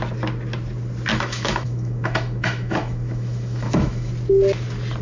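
Scattered clicks and knocks from a wired keyboard and mouse being handled and their USB plugs connected, over a steady low hum; a louder knock comes about three and a half seconds in. Shortly after that, a short two-note chime rising in pitch sounds: the computer's new-device-connected sound as the mouse powers up and lights.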